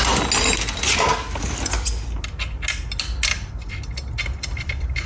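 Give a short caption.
Light metal clinks and clicks as a steel blocking tool is handled and fitted onto a scooter's variator fan wheel.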